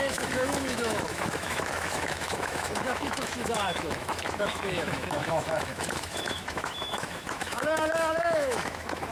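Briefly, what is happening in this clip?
Runners' footsteps crunching past on a gravel road.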